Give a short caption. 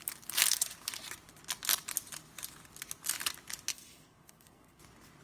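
Foil wrapper of a Pokémon TCG booster pack crinkling and tearing as it is pulled open and the cards are slid out.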